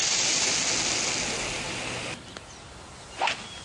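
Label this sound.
golf ball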